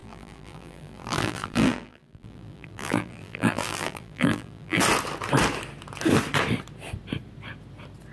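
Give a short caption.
Fast-food paper takeout bag and paper burger wrapper rustling and crinkling in irregular bursts as they are handled, with a few sharp crackles.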